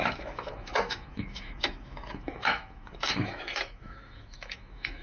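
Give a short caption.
Screwdriver tip clicking and scraping on the aluminium gearbox output housing of a BMW R1200GS as the rubber swing-arm boot is prised off.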